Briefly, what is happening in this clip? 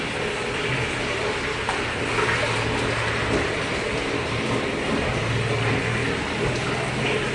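Steady rushing, water-like noise of soybean steaming drums.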